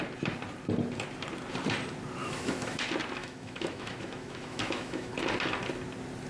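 Handling noise from insulated antenna wire being wrapped around the end of a Diamond W8010 dipole's 80 meter trap: scattered clicks and short rustles of wire against the trap body, the sharpest about a half and one and a half seconds in, over a faint steady hum.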